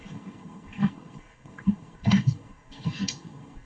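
A handful of faint, irregular clicks, about five in four seconds, in an otherwise quiet pause.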